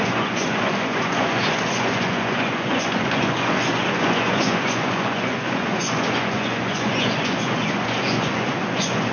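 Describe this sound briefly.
Budgerigars giving scattered short, high chirps over a steady hiss.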